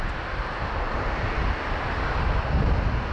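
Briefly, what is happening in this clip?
Embraer E195-E2's Pratt & Whitney PW1900G geared turbofan engines running at takeoff power: a loud, steady jet rumble heaviest in the low end.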